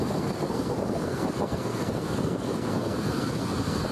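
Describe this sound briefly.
Wind rushing over the microphone together with ocean surf breaking and washing ashore: a loud, steady rush that does not let up.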